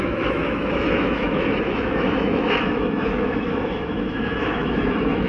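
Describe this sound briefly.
Jet airliner climbing out overhead after takeoff.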